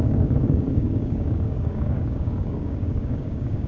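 Steady low rumble of Space Shuttle Discovery's rocket engines and solid rocket boosters in ascent.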